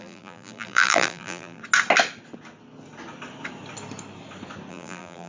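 Two short metallic clattering clicks about a second apart as the steel drain plug is handled and refitted in the Maruti Alto's oil sump, followed by a faint low background hum.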